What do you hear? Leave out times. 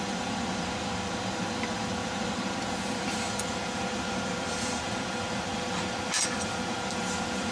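Steady low mechanical hum with a few isolated light clicks.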